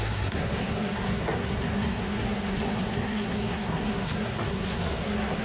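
Onion and spice paste (masala) sizzling in hot oil in a frying pan as it fries down, with a steady low hum underneath and a few faint ticks.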